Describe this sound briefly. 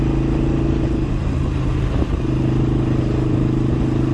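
An engine drones steadily at road speed.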